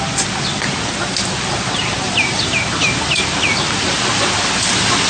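A bird gives five quick falling chirps in a row about halfway through, over steady outdoor background noise. A few sharp crunches come from chewing crispy battered fried shrimp; two of them are the loudest sounds.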